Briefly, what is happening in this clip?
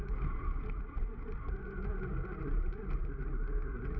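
Remote-control toy jeep's electric motor and gearbox whining, close up on the moving vehicle, the pitch rising and falling as its speed changes. Several sharp knocks and rattles come as it bumps into things along the way.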